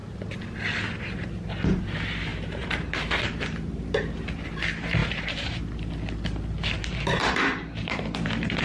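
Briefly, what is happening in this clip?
Cardboard packaging being opened and handled on a wooden table: rustling and scraping of cardboard with frequent sharp knocks and taps.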